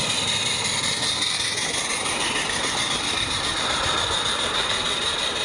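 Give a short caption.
Small live-steam garden-railway locomotive running with its train.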